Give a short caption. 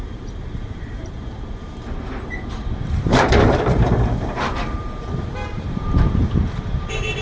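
Hino truck's diesel engine running with a steady low rumble.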